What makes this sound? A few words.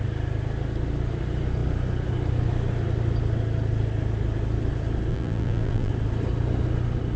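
motor scooter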